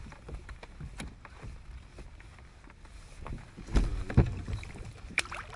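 A pike being handled and released over the side of a sit-on-top fishing kayak: scattered small knocks against the plastic hull, two heavy thumps about four seconds in, then light water noise near the end as the hand goes into the water.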